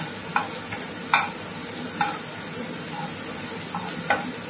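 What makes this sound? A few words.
frying pan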